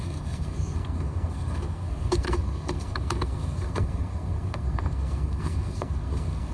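Scattered light clicks and scrapes of a small flathead screwdriver prying at the split line of a plastic steering-column shroud to release its clip tab, over a steady low hum.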